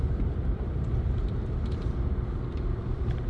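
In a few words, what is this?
car interior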